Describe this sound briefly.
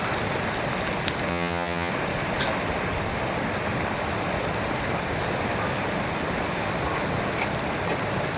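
Steady rushing background noise with a few faint sharp clicks.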